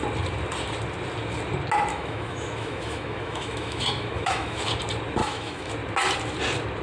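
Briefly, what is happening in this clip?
Metal potato masher working boiled potatoes in a stainless steel bowl: soft squashing with irregular clinks and knocks of metal on the bowl, a few of them sharper than the rest.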